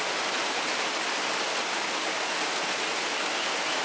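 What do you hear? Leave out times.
Heavy rain pouring down steadily, with frogs calling through it.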